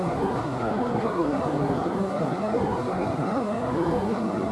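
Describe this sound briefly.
Shinkansen train moving along the station platform.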